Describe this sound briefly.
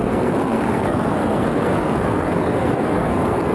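Loud, steady wind rushing over the camera microphone as a tandem skydiving pair descends through the air.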